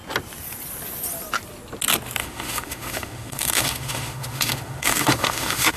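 A fabric protective car cover being handled and pulled off a car's hood: rustling and handling noises with scattered sharp clicks, including two loud snaps near the end.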